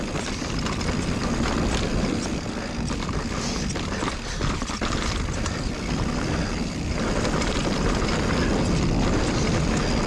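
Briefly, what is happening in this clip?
Full-suspension mountain bike (a Giant Reign 29) riding fast down a dirt trail. Wind rushes over a chest-mounted action-camera microphone, the tyres rumble and the bike rattles.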